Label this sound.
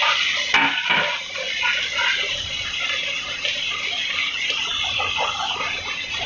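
frying pan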